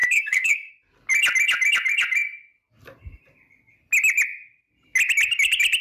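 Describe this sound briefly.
Yellow-vented bulbul (trucukan) calling loudly in fast rattling trills of rapidly repeated notes, broken by short gaps.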